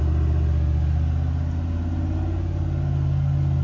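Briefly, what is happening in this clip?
LS V8 engine of a race-built Jeep rock crawling up a sandstone ledge at low revs. Its note rises and falls several times as the throttle is worked.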